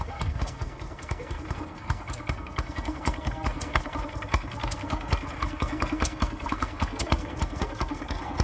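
An engine idling with a steady, rapid beat, with voices in the background.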